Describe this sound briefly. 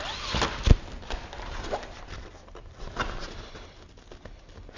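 Hand-sewing a kayak's fabric skin over its frame: thread drawn through the fabric with short swishes, the fabric rustling, and scattered sharp knocks as the frame and tools are handled.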